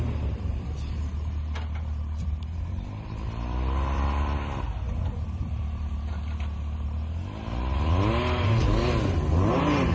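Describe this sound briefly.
Engines straining to tow a pickup out of deep snow, heard from inside the pickup's cab: a steady low rumble with about seven runs where an engine revs up and drops back.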